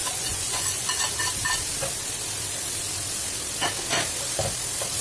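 Cauliflower fried rice sizzling in a white-coated wok while a plastic spatula stirs it and scrapes scrambled egg off a plate into the pan, with scattered clicks and knocks of spatula on plate and pan. The sharpest knock comes about four seconds in.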